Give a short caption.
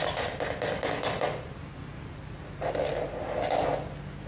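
Black felt-tip marker scratching on paper in fast back-and-forth strokes as it fills in a dark area.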